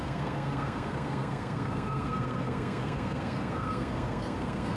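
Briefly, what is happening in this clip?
Steady low rumble of distant city traffic.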